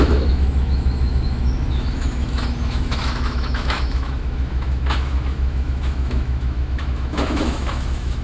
cologne, soundmap, stadtgarten, kühlwagen - cologne, soundmap, stadtgarten, kühlwagen
soundmap: köln/ nrw
kuehlwagen für getränke beim ausladen, brummen des generators, rollen, scheppern der kästen, passanten, morgens
project: social ambiences/ listen to the people - in & outdoor nearfield recordings
projekt klang raum garten
venloerstr, stadtgarten, einfahrt, 9 June 2008, ~17:00